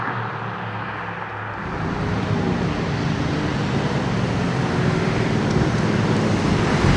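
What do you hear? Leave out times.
Mercedes-AMG GT R's twin-turbo V8 accelerating hard in a series of separate runs, the engine note climbing through the revs each time.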